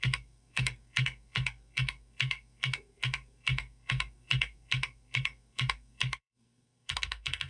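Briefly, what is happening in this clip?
Monsgeek ICE75 gasket-mount mechanical keyboard with Akko V3 Crystal Pro linear switches and PC keycaps, typed on fast and continuously with a clacky sound.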